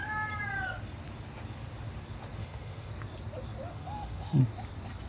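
The tail of a rooster's crow, falling and fading out within the first second, over a steady high chirring of insects. A few faint short squeaks come near four seconds in.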